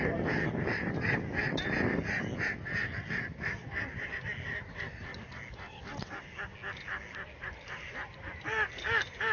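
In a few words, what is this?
waterfowl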